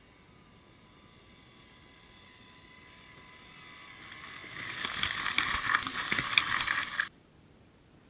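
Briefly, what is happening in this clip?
Radio-controlled Tamiya CC-01 Pajero crawler's electric motor and gears whining as it drives up to the camera, growing louder, with clicks and crunches from its tyres on dry grass and sand.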